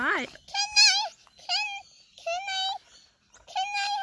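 A high-pitched voice making about five short wordless sounds, each around half a second long, the first swooping up and then down.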